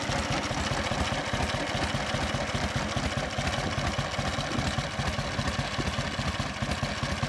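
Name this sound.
motorcycle engine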